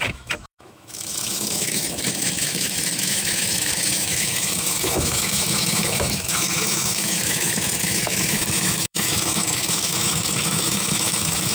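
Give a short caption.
A top-load washing machine filling: water gushes steadily from the dispenser spout onto laundry heaped with dry powder detergent.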